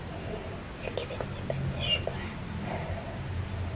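Soft whispering with a few faint small clicks.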